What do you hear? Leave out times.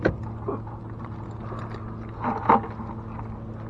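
Wire crab trap handled at the side of a small boat.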